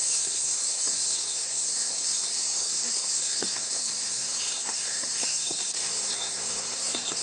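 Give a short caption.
Dense, steady high-pitched chorus of tropical cloud-forest insects, with scattered short chirps and a few faint clicks over it.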